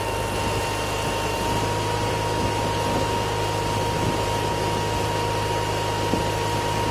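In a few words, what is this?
generator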